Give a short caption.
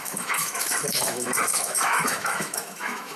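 Two dogs play-wrestling.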